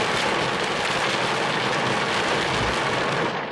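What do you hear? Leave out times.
Heavy rain on a car during a thunderstorm.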